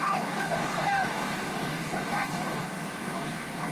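Distant voices calling out across a ball field. There are two short shouts, one near the start and one about a second in, over steady outdoor background noise.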